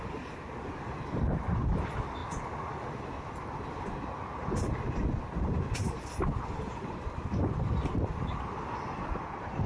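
ICF passenger coaches of an express train running past at speed: a steady rolling rumble with repeated heavy clunks as the wheelsets cross the rail joints, dying away near the end as the last coach goes by.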